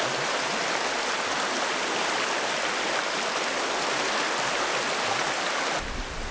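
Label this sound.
river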